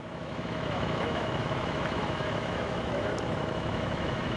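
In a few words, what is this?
motorcycle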